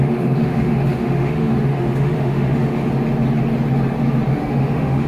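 Steady, unchanging machine hum: a low pitched drone with its overtones, like an electric motor or appliance running.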